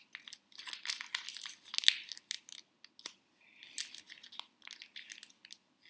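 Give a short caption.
Wrapping paper on a tiny present being torn and crinkled by fingers.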